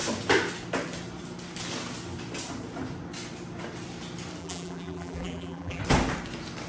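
Refrigerator door being opened and items taken out: light knocks and rustles, with one louder thump about five and a half seconds in, over a low steady hum.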